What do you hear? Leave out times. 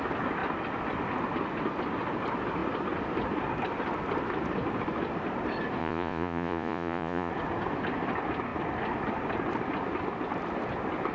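GWR Hall class steam locomotive 4920 Dumbleton Hall hauling a passenger train along the line: a steady running rumble with a clickety-clack of wheels over rail joints.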